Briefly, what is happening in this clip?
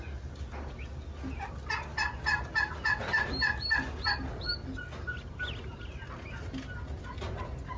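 Ducklings peeping in short, high, rising calls.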